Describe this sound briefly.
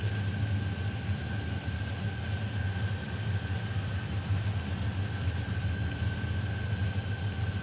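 A steady low droning rumble with a thin, constant high whine above it, unchanging throughout: an ambient sound-design drone.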